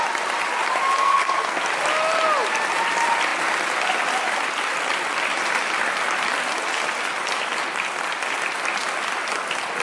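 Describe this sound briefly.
Audience applauding and cheering after a school jazz band's piece.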